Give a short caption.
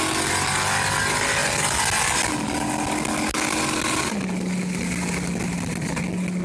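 Car engine heard from inside the cabin, pulling hard with its pitch climbing through the gears.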